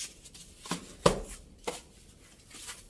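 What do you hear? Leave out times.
Footsteps on a loose rocky cave floor: scattered clicks and knocks of stones shifting underfoot.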